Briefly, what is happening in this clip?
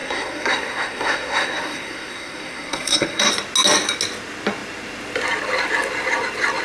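Metal spoon stirring a thick creamy mushroom sauce in an enamel pot, scraping and clinking against the pot.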